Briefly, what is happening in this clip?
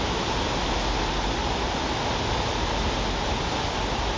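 Steady rushing of churned sea water and wind aboard a wave-piercing high-speed car ferry under way, powered by water jets, with a low rumble underneath.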